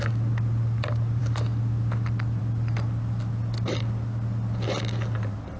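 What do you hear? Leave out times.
Blue jay pecking and handling peanuts and seed on a wooden feeder board: sharp separate taps and cracks, scattered and coming in small clusters.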